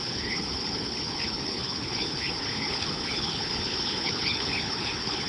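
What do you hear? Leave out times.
Steady, high-pitched drone of insects.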